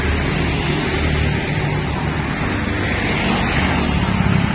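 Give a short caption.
Street traffic: motorbikes and cars passing in a steady mix.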